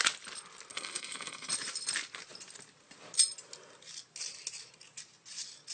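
Plastic bag crinkling, then small metal parts clicking and clinking as a 1-inch Romex cable connector is handled, with one sharper click about three and a half seconds in.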